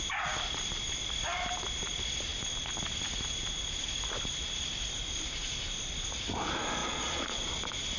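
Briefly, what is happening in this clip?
Crickets trilling steadily, with short, faint bays from a pack of beagles running a rabbit.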